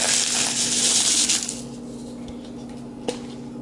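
Small clay granules poured into a clear cup of clay pebbles, a dense rattling patter that stops after about two seconds. A single sharp click follows near the end.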